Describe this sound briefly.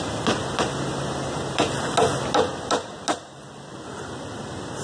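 A hammer driving nails through slabs of bark into log roof runners.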